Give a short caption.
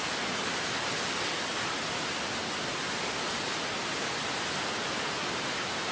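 Steady rushing of a waterfall, an even wash of water noise with no separate events.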